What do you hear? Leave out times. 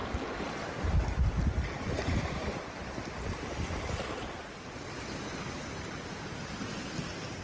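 Small lake waves lapping and washing against a rocky shore.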